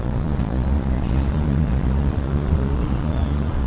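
Outdoor background: a steady low rumble with a couple of faint, brief high chirps, while the coin brushing has stopped.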